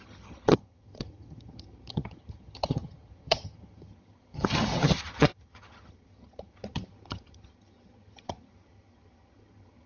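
Ihagee Exakta Varex IIa 35 mm SLR camera being worked by hand. Its shutter and film-advance mechanism give a string of sharp mechanical clicks and snaps. Near the middle there is a denser mechanical run lasting about a second that ends in a sharp click, and after it come a few lighter clicks.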